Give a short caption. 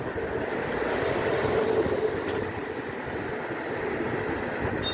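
Wind rushing on the microphone while riding, over the rumble of road traffic on a highway flyover.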